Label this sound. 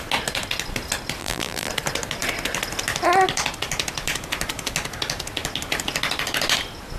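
hands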